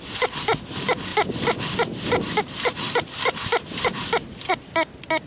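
Teknetics T2 metal detector's VCO audio sounding a short pitched beep on each pass of the coil over a very shallow target, about three beeps a second and quickening near the end. Between the beeps the coil swishes through the grass.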